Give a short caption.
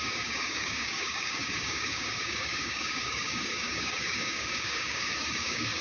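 Water gushing steadily over a concrete edge, an unbroken rushing noise that does not change.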